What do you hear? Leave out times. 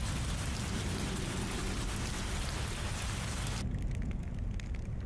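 Steady rain hissing.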